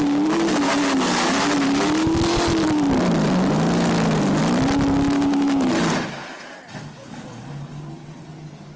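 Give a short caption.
Race supertruck's engine revving hard in a burnout, its tyres spinning on dirt, the pitch swinging up and down as the truck circles.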